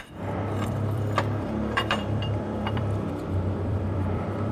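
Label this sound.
power tool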